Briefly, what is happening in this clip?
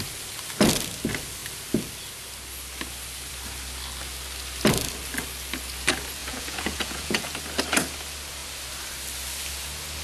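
Knocks and clicks from a wooden shed door with a metal pull handle and barrel latch being handled and shut.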